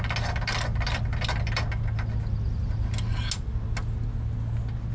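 Light metal clicks and clinks of hand tools as a bearing puller is fitted to a rear axle bearing: a quick run of clicks over the first two seconds, then a few single sharp clicks, over a steady low hum.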